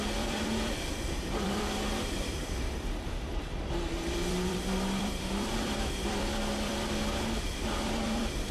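Rally-raid off-road car's engine running hard. Its note holds level, then drops out and shifts pitch several times.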